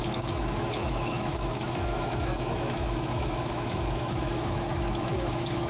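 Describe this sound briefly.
Breaded chicken tenders shallow-frying in hot oil in a pan: a steady sizzle with fine, continuous crackling.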